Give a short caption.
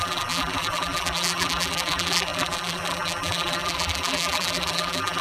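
General Electric TF39 turbofan engines of a C-5 Galaxy running steadily: a loud, even rush of jet noise with several steady high whining tones on top.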